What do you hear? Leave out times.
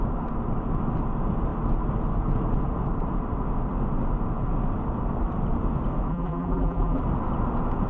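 Steady road and engine noise inside a vehicle cruising at highway speed, a dense low rumble with tyre hiss, picked up by a dashcam behind the windshield.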